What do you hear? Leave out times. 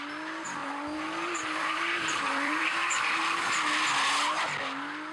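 Turbocharged 2.5-litre Nissan Skyline engine in a drifting Datsun, its note rising and falling again and again as the throttle is worked. The rear tyres screech and skid under it. The sound builds.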